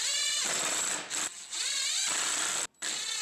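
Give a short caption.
Cordless impact driver hammering the small brake-rotor bolts down onto the differential boss.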